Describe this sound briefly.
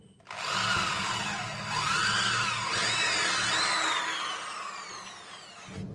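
Corded electric drill boring into a PVC door for a tower bolt.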